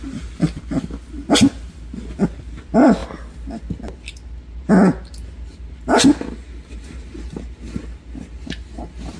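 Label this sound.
puppy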